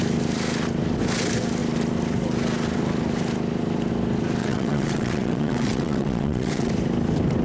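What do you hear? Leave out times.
A boat's engine running steadily with a constant drone, while water rushes and splashes against the hull in brief surges a few times.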